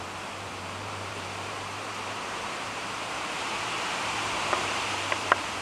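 Bees in a hive at night making a steady, even hum that grows louder as the microphone moves closer, with a few sharp clicks in the last couple of seconds.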